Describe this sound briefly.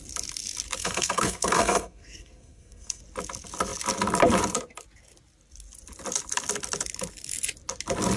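A knife blade cutting through a hard, crumbly bar of soap, giving crisp crunching and crackling strokes.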